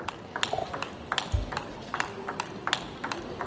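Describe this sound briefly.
Celluloid-style table tennis ball clicking back and forth off bats and table in a long, fast rally.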